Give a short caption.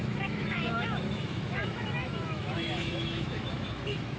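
Street noise: people's voices calling out and talking over running motorbike and vehicle engines, with a few steady horn toots.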